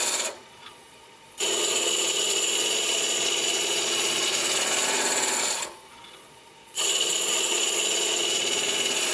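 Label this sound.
wood lathe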